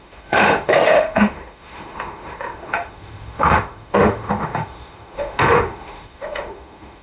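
Clunks and clatter of plastic kitchenware being handled: a blender jar lifted off its motor base and a plastic sieve set over a measuring jug, several separate knocks.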